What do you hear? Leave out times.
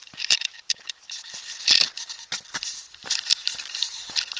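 Irregular crackling and scuffing from footsteps on a stone flagstone path and from fingers rubbing on the hand-held camera.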